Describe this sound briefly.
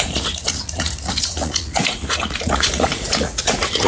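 Miniature Bull Terrier mother eating from a steel bowl while her puppies suckle beneath her: irregular small clicks, chewing and smacking sounds, with a few louder ticks.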